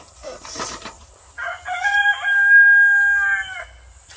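A rooster crowing once, one long held call of about two seconds that starts about one and a half seconds in. Before it come light rustling and knocks as a hay bale is settled onto a cart.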